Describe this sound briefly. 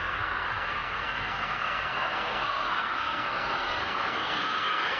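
Lockheed Martin F-22 Raptor on landing approach with gear down, its twin Pratt & Whitney F119 turbofans whining and growing steadily louder.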